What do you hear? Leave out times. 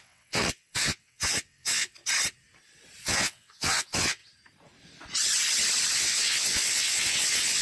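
Compressed-air blow gun hissing as it blows brake dust out of a drum brake assembly.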